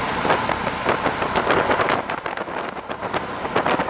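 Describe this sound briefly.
Wind buffeting the microphone over the steady roar of longboard wheels rolling fast on asphalt during a downhill run.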